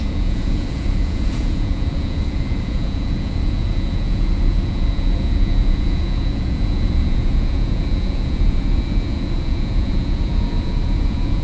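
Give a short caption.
Interior of a Caltrain Stadler KISS electric multiple unit pulling away from a station and gathering speed.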